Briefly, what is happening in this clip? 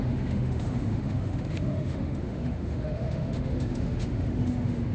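Steady low rumble of road traffic, with a few faint, sharp clicks and jingles scattered through it.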